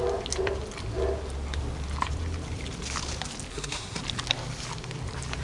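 Dog chewing and licking raw meat up close: irregular clicks and smacks of mouth and teeth, with two short pitched sounds about a second and a second in, over a low steady rumble.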